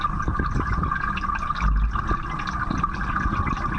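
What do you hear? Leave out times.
Steady hiss of moving water picked up by a submerged camera.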